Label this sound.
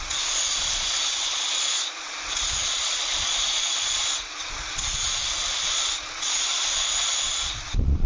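angle grinder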